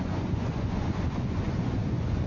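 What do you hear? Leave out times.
Steady road and wind noise from a car driving along a highway: a constant low rumble with no changes.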